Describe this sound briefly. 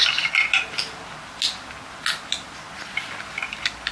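Small plastic clicks and taps as a dismantled plastic toy car is handled and turned over in the hands.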